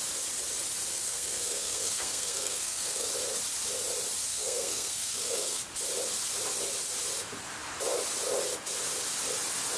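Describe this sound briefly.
Air spray gun hissing as it lays a final coat of 2K clear lacquer.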